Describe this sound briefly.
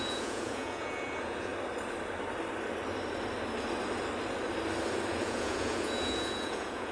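Steady running noise of a city bus heard from inside the cabin: engine rumble, road noise and rattling of the body, with a few short high squeaks.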